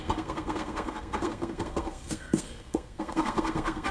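A coin scratching the coating off a paper scratch card in quick, faint strokes, with a short pause about three seconds in.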